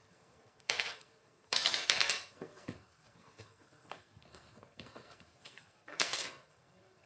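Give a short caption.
Small wooden domino blocks being knocked over and clattering on a wooden floor as a cat walks through them, in a few short bursts of clicks.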